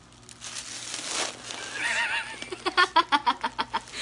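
A breathy rush about a second in, then a short high wavering squeal and a burst of rapid, high-pitched laughter from a teenage girl who has just breathed helium from a foil balloon.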